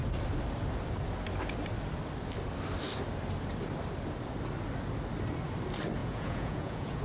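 Steady outdoor background noise with a few scattered clicks and knocks, the sharpest about five and a half seconds in.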